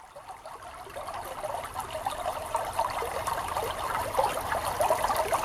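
Small stream trickling and flowing faintly over a shallow bed, fading up from silence and growing slowly louder.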